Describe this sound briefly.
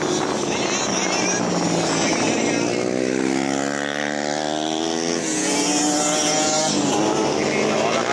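Several 150 cc race motorcycles, a mix of two-strokes and four-strokes, running hard through a tight corner. Their engines overlap, each one's pitch falling as it slows into the turn and rising as it accelerates out.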